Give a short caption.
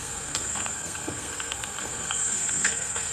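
High-pitched insect chorus, steady with slow slight swells.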